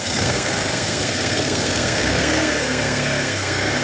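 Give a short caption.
Lego inline two-cylinder vacuum engine running and clattering as it spins a Lego centrifugal tachometer.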